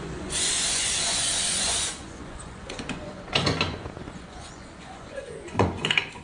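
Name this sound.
spray can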